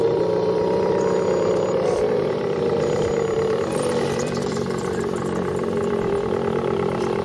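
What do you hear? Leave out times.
Radio-controlled scale crawler's electric motor and gearbox whining steadily as it climbs, the pitch wavering slightly with throttle, with light crunching of its tyres on loose gravel.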